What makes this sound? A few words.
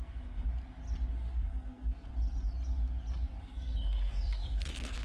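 plastic bag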